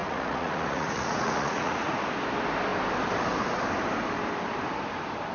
Fullmoon Nachtspaziergang Part II
Fullmoon on Istanbul, walking uphill through Fulya.